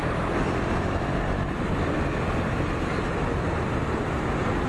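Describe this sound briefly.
KTM Duke 250 motorcycle's single-cylinder engine running while the bike rides along in traffic, heard from the rider's seat under a steady rush of road and wind noise.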